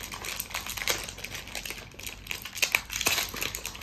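Plastic snack-bar wrapper crinkling and tearing as it is pulled open by hand, in irregular crackles.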